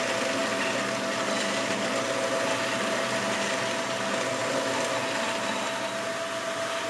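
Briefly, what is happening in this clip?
Electric workshop machinery running steadily: a motor with a steady whine over a rushing noise.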